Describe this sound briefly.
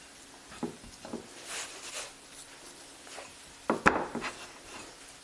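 Hands kneading and crumbling a dry parmesan and lupin-flour dough on a ceramic plate.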